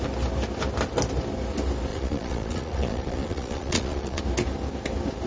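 Small screws and a screwdriver being handled at a laptop screen's mounting brackets: a few faint light clicks over a steady low hum.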